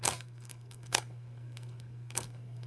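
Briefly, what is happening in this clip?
Fingers poking and squeezing a soft, white homemade slime on a plastic sheet: scattered sharp clicks and pops, with the plastic crinkling underneath.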